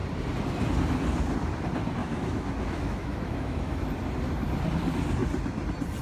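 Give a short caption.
Freight train of autorack cars rolling past close by: steady heavy rolling and rumbling of steel wheels on rail.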